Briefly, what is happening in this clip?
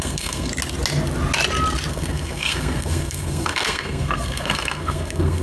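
Brittle slabs of roasted multani mitti (fuller's earth) clinking and scraping together as they are handled.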